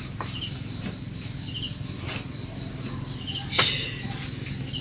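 Crickets trilling steadily at night, with a few light clicks of chopsticks and spoons against bowls and plates, the sharpest a little before four seconds in, over a low steady hum.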